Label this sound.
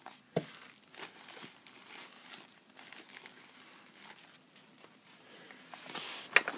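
plastic wrapping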